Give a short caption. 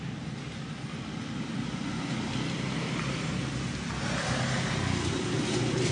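A motor vehicle going past.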